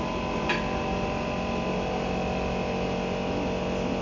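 Air compressor running with a steady hum, pumping air into the Strandbeest's air-storage bottles. A single brief click sounds under a second in.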